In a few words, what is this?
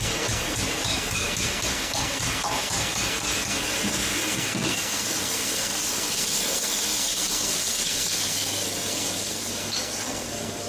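kitchen utensil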